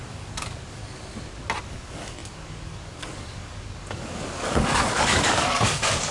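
Pyranha plastic whitewater kayak sliding down a muddy, overgrown bank in a seal launch: a few light knocks at first, then for the last two seconds a loud rush of hull scraping over earth and plants, with two heavy thumps.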